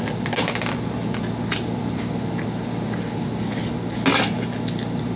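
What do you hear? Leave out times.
Metal fork clinking and scraping against a plate: a few sharp clinks spread out.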